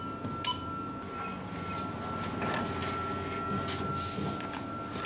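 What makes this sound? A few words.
ATM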